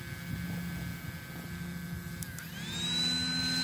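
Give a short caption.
Small power-bank-driven blower fan of a mini wood stove whining steadily.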